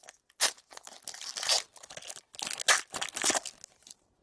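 Foil wrapper of a Panini Elite Extra Edition baseball card pack being torn open and pulled apart, a run of sharp crinkling and crackling that stops shortly before the end.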